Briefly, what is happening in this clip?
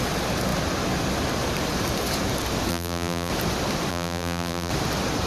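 Steady, even hiss of a small creek's flowing water, with faint rustling of streamside plants brushing close by.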